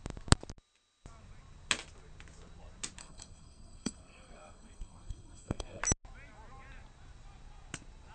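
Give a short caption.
Indistinct background voices of players and onlookers, with a few sharp clicks or knocks.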